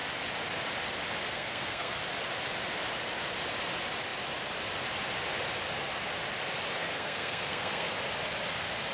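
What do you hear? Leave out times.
The Maskinongé River's falls at Chutes Ste-Ursule: heavy white water pouring over rock ledges in a loud, steady rush.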